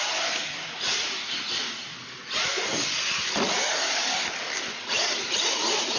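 Radio-controlled monster truck's electric motor whining as it revs up and down while the truck drives and jumps, getting suddenly louder about two seconds in.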